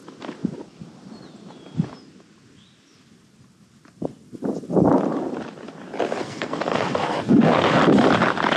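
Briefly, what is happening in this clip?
Horse being ridden over grass.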